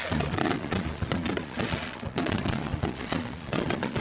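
Fireworks display: many aerial shells bursting in quick succession, a dense run of pops and crackles over a continuous low rumble of booms.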